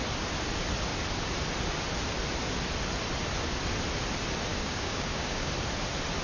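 Steady, even hiss of recording background noise, with no other sound standing out.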